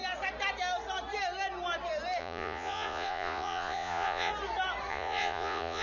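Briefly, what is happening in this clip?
A crowd of many voices talking and shouting over one another without a break.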